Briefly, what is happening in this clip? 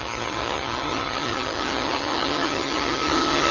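A steady engine drone under a rushing noise, slowly growing louder.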